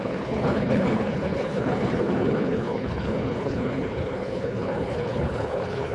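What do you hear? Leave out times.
Tokyo Metro Hanzomon Line subway car running between stations, heard from inside the car.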